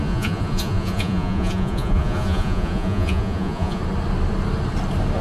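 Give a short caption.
Steady hiss and rumble of heavy rain, with scattered sharp clicks and crunches of people biting and chewing raw fruit.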